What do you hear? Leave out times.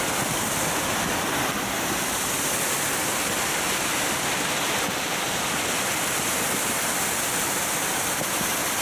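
A waterfall in heavy flow, its water rushing steadily.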